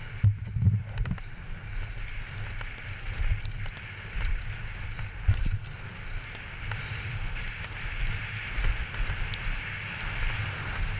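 Enduro mountain bike descending a dry, rough dirt trail, heard from a helmet camera: wind on the microphone and a continuous rumble of tyres over dirt and stones. The bike knocks and rattles over bumps, with a heavy thump about half a second in.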